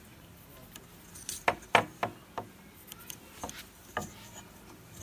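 Light, sharp taps and clicks of a steel ruler and pencil being handled and set down on a wooden board: a quick run of about five in about a second, starting one and a half seconds in, then two more a couple of seconds later.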